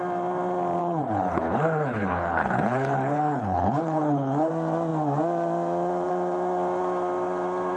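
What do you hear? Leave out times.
O.S. 120 nitro glow engine of a radio-controlled airboat running at speed, driving its air propeller.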